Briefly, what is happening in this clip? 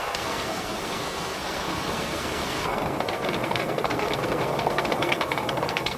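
Water rushing through a mill race.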